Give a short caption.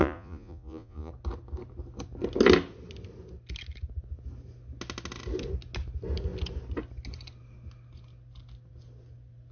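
Precision Torx screwdriver bit clicking and scraping as it backs tiny screws out of a metal cigar cutter's clamshell, with irregular clicks and knocks of the tool and parts on a wooden table.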